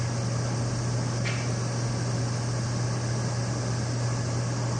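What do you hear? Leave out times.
Steady low mechanical hum over a constant hiss.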